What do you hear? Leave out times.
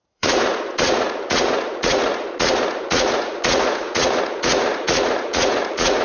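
Rapid semi-automatic fire from a Kel-Tec .308 bullpup rifle.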